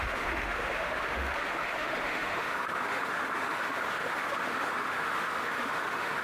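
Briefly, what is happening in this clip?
Steady rush of a small brook running over rocks.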